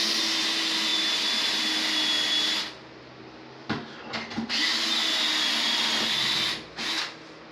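Cordless drill boring into a ceramic-tiled wall with a steady high whine, in two runs of about three and two seconds. A few light knocks fall between the runs.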